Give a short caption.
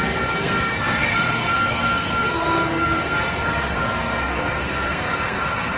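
Metrolink bi-level commuter train rolling along the station platform and away while arriving, making a steady rumble of wheels on rail. A thin, steady high tone runs throughout.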